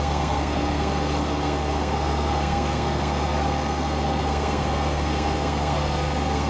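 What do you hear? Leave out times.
Cessna 172's piston engine and propeller running steadily, a constant low drone with a steady higher tone over it.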